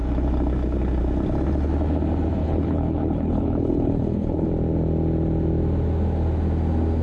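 Cessna 172's piston engine and propeller run up for the takeoff roll: a steady engine drone whose note rises a step about one and a half seconds in as power comes up, then holds.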